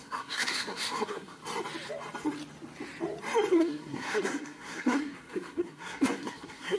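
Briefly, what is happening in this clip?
A person laughing breathlessly in short irregular bursts, with panting breaths between them.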